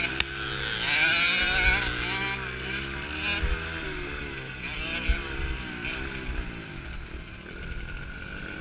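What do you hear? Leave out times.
65cc two-stroke motocross bike engine revving up and down as it is ridden around a dirt track, heard close up from a camera mounted on the bike.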